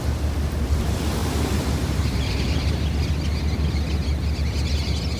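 A flock of small birds calling with many short, high chirps as it flies low past, starting about one and a half seconds in and fading near the end. Underneath is a steady low rumble of wind and small waves breaking on the beach.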